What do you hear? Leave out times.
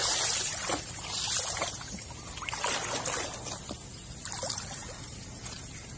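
Soft splashing and trickling of water, with a few light knocks.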